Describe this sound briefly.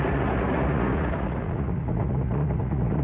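Rally car engine driven hard, heard from onboard.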